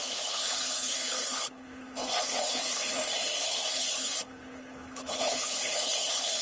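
Wood lathe running with a steady hum while a bent hollowing tool cuts inside a spinning piece of wood and resin, a scraping hiss. The hiss breaks off twice for under a second, and the lathe hum carries on through the breaks.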